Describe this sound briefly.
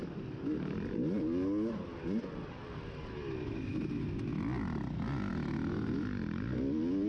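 Dirt bike engine ridden hard on a race trail, its revs rising and falling again and again with throttle and gear changes.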